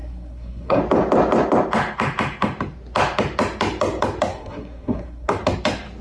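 A brown hen's egg tapped again and again against the rim of a plastic mixing bowl to crack its shell. The taps are light and quick, about five a second, and come in three runs, the last one short.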